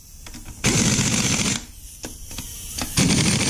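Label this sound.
impact wrench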